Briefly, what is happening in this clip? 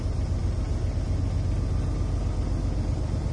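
Semi truck's diesel engine running steadily at low revs, heard from inside the cab. The low, even sound holds without any revving up or down.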